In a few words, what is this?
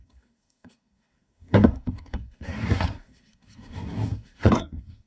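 motor housing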